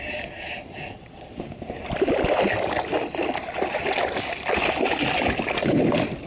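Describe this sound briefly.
Handling noise from someone moving and working with gear in a plastic fishing kayak.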